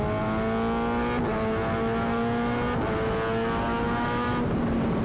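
Kawasaki Ninja ZX-10R inline-four with an SC Project S1 aftermarket exhaust, accelerating while riding. Its pitch climbs steadily through each gear, with upshifts about a second and a half and three seconds in, and the throttle eases off near the end.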